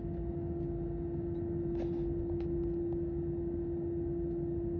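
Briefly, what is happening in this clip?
Steady cabin noise inside an Airbus A321neo airliner: a constant drone from its Pratt & Whitney geared turbofan engines and the airflow.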